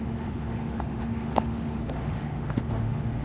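Footsteps on grass: a few light clicks, the sharpest about one and a half seconds in, over a steady low rumble and a faint steady hum.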